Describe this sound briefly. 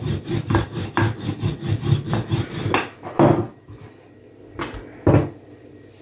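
Wooden rolling pin rolling out a thin round of flour-dusted dough on a kitchen countertop: a low rolling rumble in long stretches, broken by many sharp wooden knocks and taps as the pin is lifted, set down and the dough handled.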